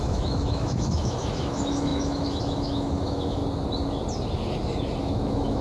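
Birds chirping high in the treetops: a steady scatter of short, faint, high chirps over a low background rumble.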